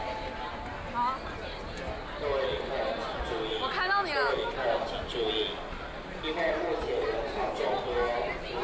Taipei Main Station, Taiwan - Crowds
Very many people at the station, Very many people ready to participate in the protest